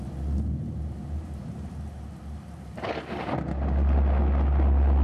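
Thunderstorm with rain and thunder, and a louder thunderclap about three seconds in. A deep steady hum then sets in and the sound grows louder.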